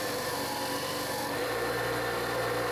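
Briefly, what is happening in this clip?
Electric bench grinder running a wire wheel that brushes rust and paint off a steel Pulaski axe head.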